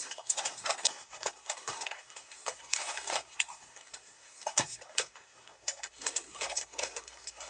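Plastic snack packets crinkling and rustling in children's hands as they are opened and handled, with crunching of the snacks being eaten: many short, irregular crackles.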